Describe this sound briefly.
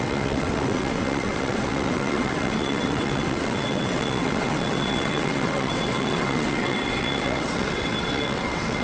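Moscow metro 81-760/761 Oka electric train standing at the platform with its equipment giving a steady high whine, a faint beep repeating for a while.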